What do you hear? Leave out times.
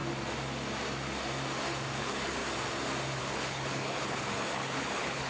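Class 168 diesel multiple unit pulling away.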